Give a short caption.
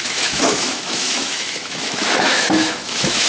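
Handling noise: rustling and a scattering of light knocks as a camera is moved about and set down beside an open cardboard shipping box.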